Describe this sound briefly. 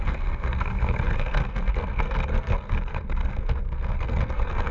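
Radio-controlled car running with a GoPro mounted on it: a loud, continuous rattling rush from the chassis and wheels.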